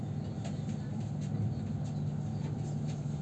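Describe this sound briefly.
Cabin sound of a moving electric commuter train: a steady low rumble and hum of the train running on the track, with faint light ticks and rattles.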